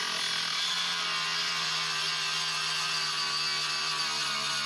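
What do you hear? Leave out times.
Electric power tool running hard, in two long steady runs with its pitch sagging under load.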